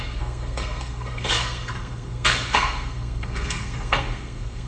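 A few light, irregular knocks and clicks of kitchen items being handled and set down on a counter, over a steady low hum.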